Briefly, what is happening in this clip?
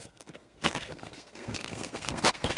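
Stiff leather welding jacket rustling as it is swung on and fastened at the collar, in a run of short scuffs.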